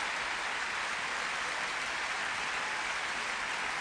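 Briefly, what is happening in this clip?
Large theatre audience applauding steadily, a continuous, even wash of clapping that neither swells nor fades.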